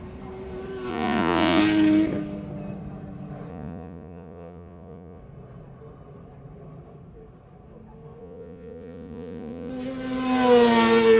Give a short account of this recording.
British Motorcycle Grand Prix 2003 ... Qualifying part two ... 990s and two strokes ... one point mic to minidisk ...